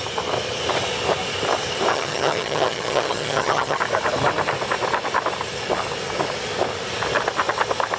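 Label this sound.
potato strips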